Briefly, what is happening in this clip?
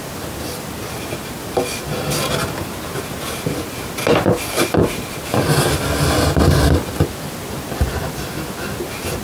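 Hand embroidery: a needle pierces the fabric with small ticks and pops, and white thread is drawn through the cloth with a soft scratchy rasp.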